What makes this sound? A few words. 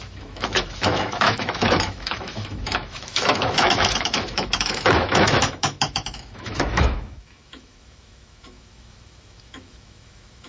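knocking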